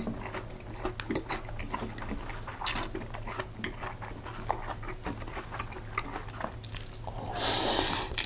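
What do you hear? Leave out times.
Close-miked eating of pasta: chewing and biting.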